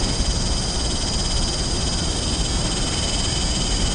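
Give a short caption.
Steady high-pitched insect trilling, several thin tones at once, over a low rumble.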